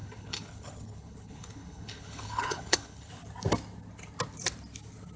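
Low, faint engine hum heard inside a Jeep Grand Cherokee's cabin while it creeps along slowly, with a handful of sharp clicks and knocks around the middle.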